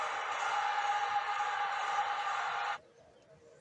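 Steady hiss-like broadcast sound from a television's speaker, the tuned satellite channel's audio, cutting off suddenly about three seconds in as the receiver switches channel.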